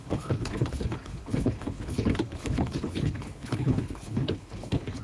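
Footsteps of several people walking on a wooden boardwalk: quick, irregular knocks of shoes on the planks, several a second.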